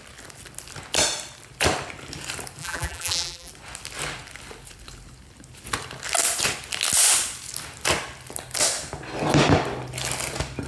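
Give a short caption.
Slime being squished, stretched and folded by hand, giving irregular sharp pops and crackles, busier in some stretches than others.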